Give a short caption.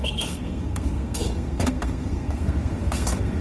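A slotted steel spatula scraping and clinking against a large flat iron griddle (tawa) as chapatis are flipped, several short sharp strokes spread out.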